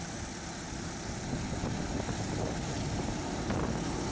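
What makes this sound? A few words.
freight train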